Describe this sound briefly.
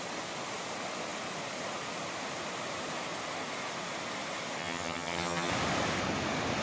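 Wild mountain river rushing over rocks and cascading between boulders: a steady rush of white water.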